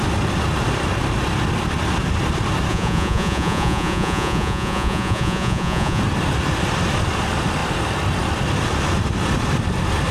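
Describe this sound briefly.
Riding noise from a motorbike on the move: steady heavy wind buffeting the microphone over the engine and road noise.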